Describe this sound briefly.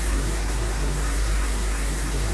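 Steady electrical hum and hiss from a nest camera's audio feed, with no calls or other events standing out.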